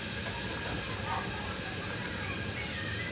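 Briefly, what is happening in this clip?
Diced calabresa sausage and chopped onion sizzling in hot oil in a pressure cooker pot, a steady frying hiss as the sausage is sautéed.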